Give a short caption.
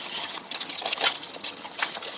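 Thin plastic bag crinkling and rustling in irregular bursts as hands work a banana free from a bunch lying on it, with a few sharp cracks.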